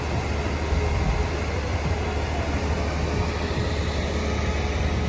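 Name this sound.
motorcycle engine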